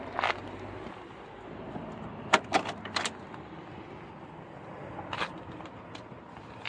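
1963 Plymouth Belvedere's door being opened: a cluster of sharp metallic clicks and knocks from the push-button handle and latch about two to three seconds in, with a few more clicks near the end.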